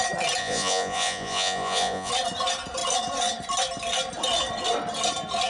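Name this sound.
cowbell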